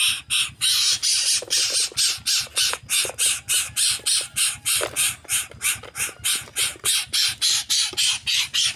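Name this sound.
coucal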